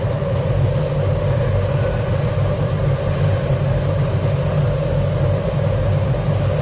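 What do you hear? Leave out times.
IndyCar race cars' Honda V8 racing engines idling together on the starting grid, a loud, steady, fluttering drone.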